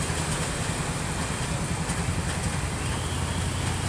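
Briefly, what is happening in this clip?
Road traffic of cars and motorcycles driving through floodwater, engines running with a steady low hum.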